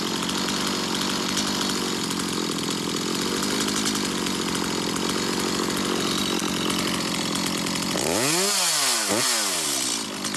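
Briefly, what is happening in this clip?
Stihl MS250 chainsaw's two-stroke engine idling steadily at a raised idle speed, now running again after its ignition coil air gap was reset.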